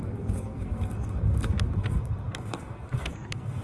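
A low, steady rumble with scattered light clicks and knocks: footsteps and phone handling while walking along a wooden dock.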